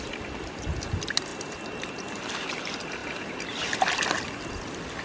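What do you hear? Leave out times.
Shallow river water trickling and dripping at the bank, with a few brief scuffs as the wet mesh net is handled.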